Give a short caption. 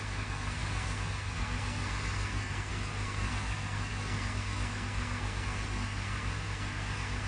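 Steady low mechanical hum that holds unchanged throughout, over a faint even hiss.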